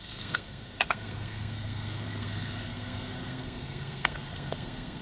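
A steady low hum, with a few light clicks and taps of handling noise about half a second in and twice more past the middle, as the phone or camera is moved around under the truck.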